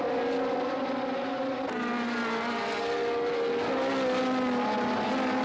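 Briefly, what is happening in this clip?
1970s Formula One racing engines at speed.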